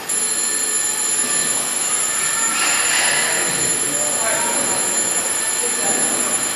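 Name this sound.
ringing tone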